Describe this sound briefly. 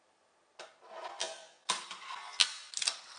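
Fingerboard (miniature finger skateboard) on a tabletop.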